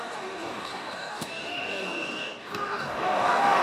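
Arena crowd at a cage fight: many voices and shouts, with one sharp smack about one and a half seconds in, the noise swelling over the last second.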